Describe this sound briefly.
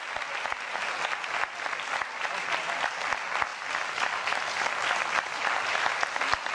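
Audience applauding, the clapping building steadily louder.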